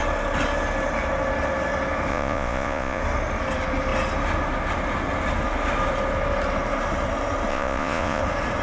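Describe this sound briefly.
SNCF Infra diesel locomotives, a BB 69000 leading, running steadily as they haul a train of flat wagons past.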